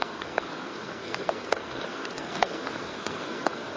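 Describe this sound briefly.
Steady rain hiss with many sharp, irregular taps of drops landing close by, over the rush of a flooded creek.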